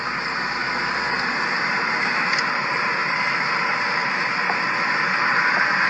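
Steady road and engine noise heard from inside the cabin of a moving car.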